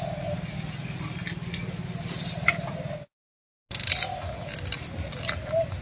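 Taro flower stalks being sliced on a boti, a curved blade fixed upright on a base: faint crisp cuts and small clicks. The sound drops out briefly a little past two and a half seconds in.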